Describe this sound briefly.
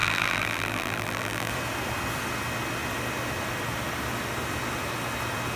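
Steady low hum and hiss of aquarium equipment such as a pump or filter.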